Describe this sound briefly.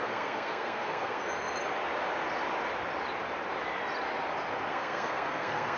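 Steady rushing outdoor background noise, with faint, short, high chirps of small birds scattered through it.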